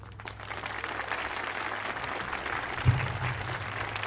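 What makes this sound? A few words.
audience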